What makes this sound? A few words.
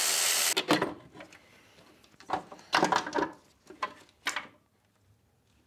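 ratchet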